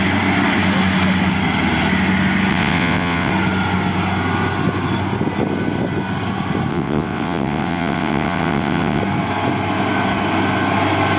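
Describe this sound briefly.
Kubota DC70 Plus combine harvester running steadily at working throttle: a diesel engine drone with the dense mechanical rattle of the machine's working gear.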